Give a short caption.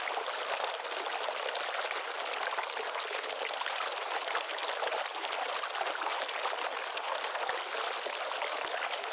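A small pond stream's water running and splashing steadily, a bright even hiss with no low rumble.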